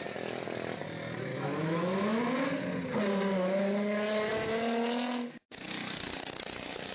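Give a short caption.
Nissan 350Z's V6 accelerating hard past the crowd.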